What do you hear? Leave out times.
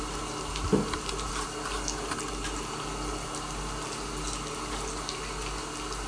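A cat eating wet food from a small metal dish: faint wet lapping and chewing ticks over a steady low hum.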